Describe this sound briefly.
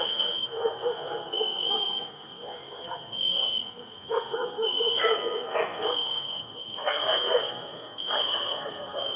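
Dogs barking on and off over a bed of crickets.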